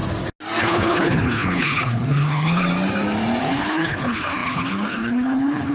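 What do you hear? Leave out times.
Car engine revving hard again and again.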